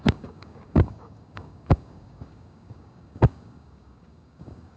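Footsteps going down concrete steps: five sharp, heavy thumps at uneven spacing.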